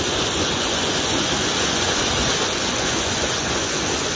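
Steady rush of falling water close to the microphone, with a person standing under it to shower.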